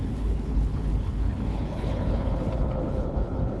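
A low, steady rumble with no clear pitch, and a faint held tone over it in the second half.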